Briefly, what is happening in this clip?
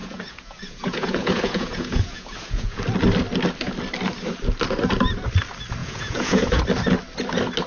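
Plastic shopping bags rustling and crinkling as they are handled and carried, with footsteps on gravel.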